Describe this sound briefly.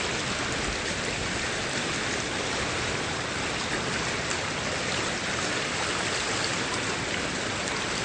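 Creek water rushing over shallow riffles.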